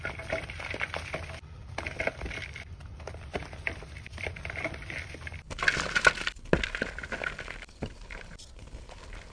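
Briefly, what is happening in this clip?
Blocks of reformed gym chalk being squeezed and crushed by hand, crumbling with many crisp crunches and crackles.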